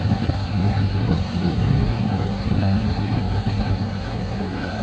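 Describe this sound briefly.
DJI Phantom 2 quadcopter's electric motors and propellers humming steadily, heard up close from the camera mounted on the drone itself. The pitch wavers a few times as the motor speed changes.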